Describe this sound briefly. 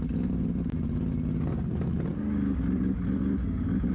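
Can-Am Renegade XMR quad's V-twin engine running under way.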